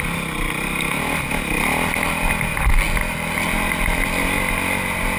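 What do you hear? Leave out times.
Honda CRF250 four-stroke single-cylinder motocross engine, heard through a helmet-mounted camera, running at low revs with frequent knocks and rattles.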